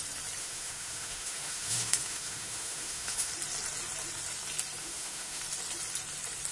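Thick aloo dum curry sizzling in a kadai, a steady hiss with scattered sharp crackles. The oil has separated from the masala, the sign that the curry is done.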